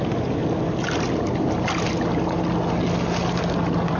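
A steady low hum, like a boat motor, with a few faint knocks.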